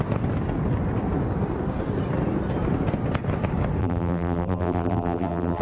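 Large fireworks display going off: a continuous run of deep booms with several sharp cracks among them.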